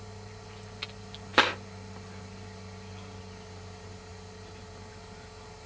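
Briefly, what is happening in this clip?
A steady low hum.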